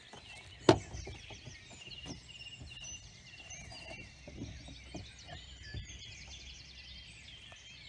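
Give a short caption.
Birds chirping and singing throughout.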